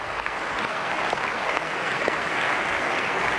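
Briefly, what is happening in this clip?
An audience applauding in a large hall.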